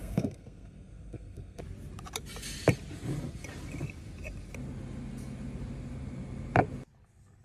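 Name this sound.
water tap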